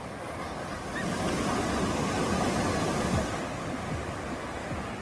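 Ocean surf: waves breaking and washing up the beach, swelling about a second in and easing off again about three and a half seconds in.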